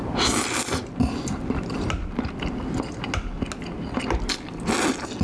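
Instant noodles slurped up by mouth in two noisy pulls, one about half a second in and one near the end, with wet chewing and many small clicks in between.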